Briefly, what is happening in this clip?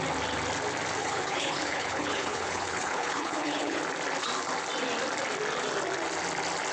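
Thick coconut-gravy egg curry boiling hard in a pan: a steady bubbling and plopping.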